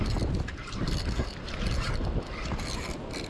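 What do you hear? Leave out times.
Wind buffeting the microphone, with short bursts of mechanical rattling and clicking from a fishing reel being cranked as a redfish is brought in.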